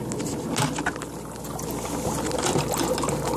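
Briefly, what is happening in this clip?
Water bubbling and trickling around a plastic tube in a bucket, with scattered light knocks from handling.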